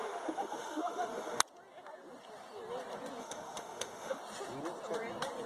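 A single sharp crack about one and a half seconds in, the loudest sound here, over faint voices in the background.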